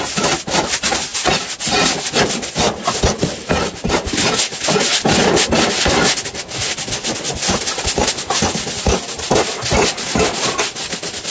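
Irregular scraping and rubbing strokes, one after another with no steady rhythm.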